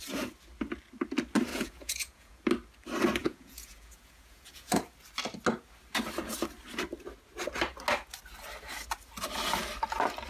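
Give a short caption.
Irregular clicks, taps and knocks of hand work on a hard plastic vacuum-cleaner motor housing: screws being taken out with a screwdriver and the housing and its cover knocked and scraped on a wooden workbench.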